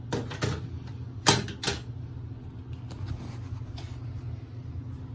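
Handling noise as the camera is picked up and repositioned: a few clicks and knocks, the loudest about a second in, over a steady low hum.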